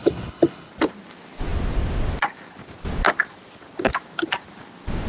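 Scattered faint clicks and ticks, a few of them bunched together about three and a half seconds in, with short stretches of faint low noise cutting in and out over a video-call line.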